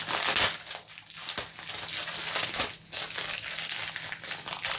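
Plastic packaging of a kit crinkling as it is handled and picked open by hand, with one sharp crack about half a second in.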